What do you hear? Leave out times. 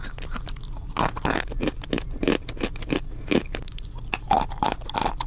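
A person biting and chewing chunks of chalk and clay close to the microphone: rapid, crisp cracks and crunches come in clustered bursts as the brittle pieces break between the teeth.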